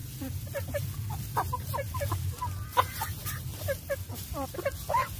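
A flock of chickens clucking, many short calls from several birds in quick, irregular succession.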